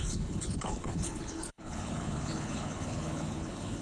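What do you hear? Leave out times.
Okra leaves and stems rustling and glass bangles clinking as pods are picked by hand.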